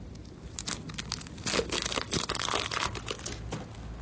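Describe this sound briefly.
A few light snips of scissors cutting a plastic piping bag.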